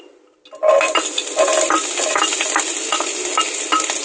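Minced garlic sizzling as it is dropped into hot rendered pork fat in a nonstick frying pan, with a wooden spoon clicking and scraping as it pushes the garlic off the bowl into the pan. Quiet at first; the sizzle starts about a second in and holds steady.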